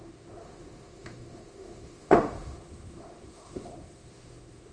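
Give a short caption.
A pointed metal clay tool scrapes faintly along the edge of a damp clay sculpture as it is carved.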